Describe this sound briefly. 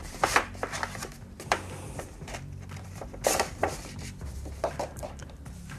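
Paper handling: a kraft-paper envelope being opened and paper sheets slid out of it, with scattered short rustles, crinkles and scrapes.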